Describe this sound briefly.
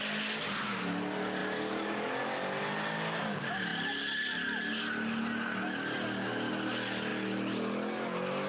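An SUV spinning donuts: its engine is held at high revs, rising and falling, while the rear tyres squeal continuously against the asphalt.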